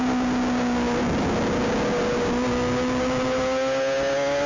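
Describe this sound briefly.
Onboard sound of a Suzuki GSX-R600's inline-four engine at high revs, very loud with wind rush on the microphone.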